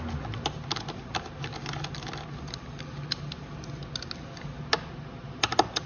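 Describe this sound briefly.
Irregular light clicks and taps of a 5 mm Allen key and hex driver working small bolts out from under a dirt bike seat.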